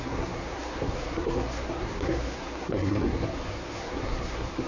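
Felt-tip whiteboard marker writing on a board: faint, irregular scratchy strokes, with a slightly louder stroke about three seconds in.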